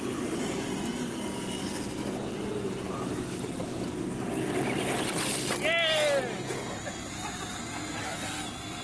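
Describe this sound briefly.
Electric motors and geartrains of radio-controlled scale crawler trucks whining as they crawl, rising and falling with the throttle.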